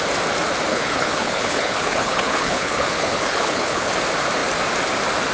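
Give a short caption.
Heavy rain and floodwater rushing down a street in a steady, even hiss.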